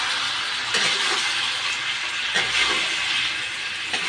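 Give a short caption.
Chicken in a thick masala sizzling in a kadai while a metal spatula stirs it, with irregular clicks and scrapes of metal on the pan over a steady sizzle. The masala is being stirred so the spices don't stick.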